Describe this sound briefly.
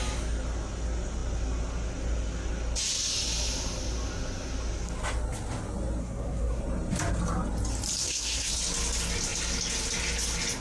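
Train restroom sink faucet running in short spurts of hissing water over the steady low rumble of the M7 railcar.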